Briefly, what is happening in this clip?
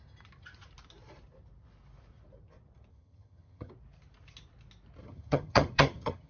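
Hammer tapping a small nail through a steel pressure plate into a wooden roof rafter, in quick runs of light, sharp strikes.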